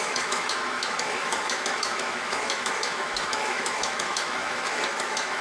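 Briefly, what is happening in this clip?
KitchenAid KSMC895ER commercial stand mixer running steadily on speed 2, its dough hook kneading a stiff, dry pizza dough, with frequent light clicks throughout.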